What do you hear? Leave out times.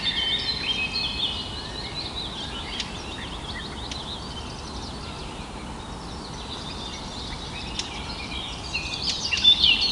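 Songbirds singing.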